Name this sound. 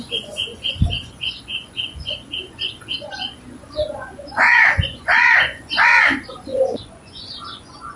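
crow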